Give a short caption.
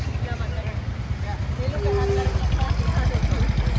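Car and motorbike horns honking in slow, congested road traffic over a steady low rumble of engines.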